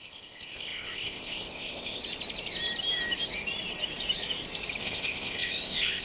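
A dense chorus of birds chirping, trilling and whistling over a faint hiss, fading in from silence at the start.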